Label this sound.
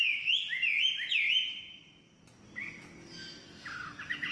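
hwamei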